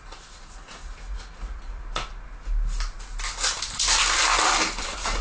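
A stack of baseball cards being handled: cards slide and flick against each other with light clicks. A louder rustling scrape comes about four seconds in, as the stack is held edge-on and squared.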